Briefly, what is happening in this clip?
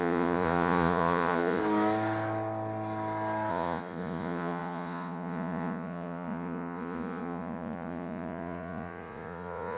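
Radio-controlled aerobatic model airplane's motor and propeller, its pitch rising and falling as the throttle changes through the manoeuvres.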